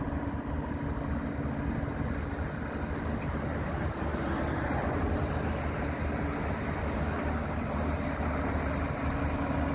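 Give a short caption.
John Deere 8760 articulated tractor's six-cylinder turbocharged diesel running steadily as it drives slowly across gravel.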